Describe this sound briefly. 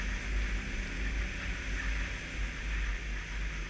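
Snowmobile engine running under way, with a steady rushing hiss of wind and track noise.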